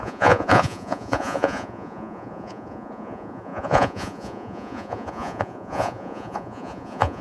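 Plastic blister pack and card backing of a die-cast toy car being handled in the hands: scattered crackles and clicks of the plastic, loudest in a quick cluster about half a second in.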